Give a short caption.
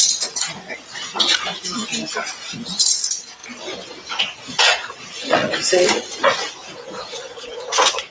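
Metal handcuffs and restraint chains clinking in irregular sharp clicks as they are put on and locked at the wrists, with low murmuring voices and shuffling around them.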